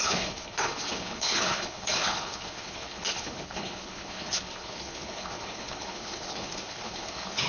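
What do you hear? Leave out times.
Metal spoon stirring and scraping through a thick chickpea-and-paneer curry in a metal kadai, with the gravy sizzling in the hot pan.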